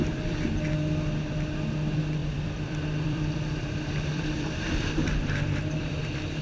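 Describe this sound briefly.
Komatsu 350 excavator's diesel engine running steadily under load with its hydraulics working, heard from inside the operator's cab, with a few short knocks as the bucket works the dirt.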